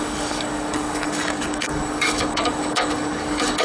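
Scattered light clicks and small knocks from handling the projector's sheet-metal lamp housing, louder and closer together near the end as a hand reaches in to the bulb, over a faint steady hum.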